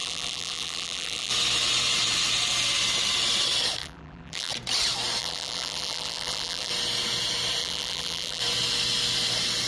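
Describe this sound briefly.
Power drill spinning a paddle mixer in a pail of paint, running steadily while a touch of grey is blended into white paint.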